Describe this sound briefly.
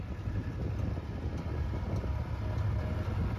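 Heavy diesel machine engine running with a deep, steady rumble.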